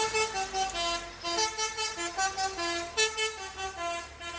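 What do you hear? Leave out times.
Truck telolet basuri horn playing a quick tune of short pitched toots, note after note, over the low rumble of the truck's engine.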